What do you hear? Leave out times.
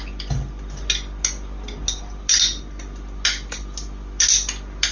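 A metal spoon knocking and scraping against a stainless steel pot as lumps of desi ghee are spooned in: about ten short, sharp clinks at uneven intervals.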